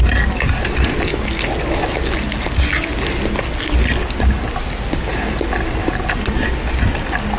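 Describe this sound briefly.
A person chewing and eating with her hands close to the microphone: soft mouth noises with scattered small clicks and smacks.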